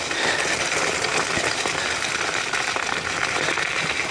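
Electric scooter tyres rolling up a loose gravel track: a steady low hiss of grit with scattered small crackles of stones under the wheels.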